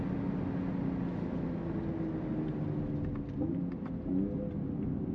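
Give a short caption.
Inside the cabin of a 750 hp BMW X3 M.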